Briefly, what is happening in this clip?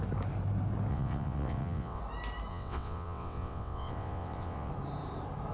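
A calico domestic cat meowing in a few short calls, with a single sharp click among them.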